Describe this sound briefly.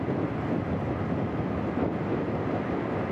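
Steady wind buffeting the microphone, an even rush with no distinct events.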